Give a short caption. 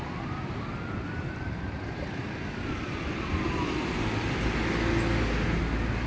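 A distant siren wailing, its pitch slowly rising and falling, over steady traffic noise.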